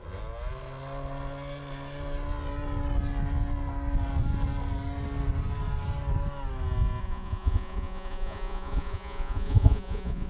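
SC 108 two-stroke glow engine of a Seagull Harrier model aircraft in flight, turning a 14x8 propeller: a steady buzzing drone. Its pitch climbs about half a second in, then dips briefly and climbs again about six and a half seconds in as the throttle changes.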